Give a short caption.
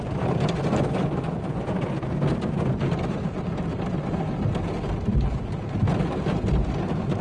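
Heavy cyclone rain pouring down steadily.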